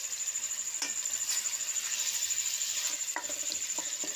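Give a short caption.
Beef keema with yogurt sizzling in hot oil in a steel kadai while it is stirred and scraped with a spatula, with frequent sharp scrapes and knocks of the spatula against the pan. This is the bhuna stage, frying the mince down well before the potatoes go in.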